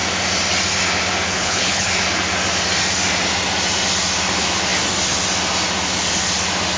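Aerosol-can line machinery (rotary star-wheel feeder and slat-chain conveyor) running, heard as a loud, steady hiss over an even low hum.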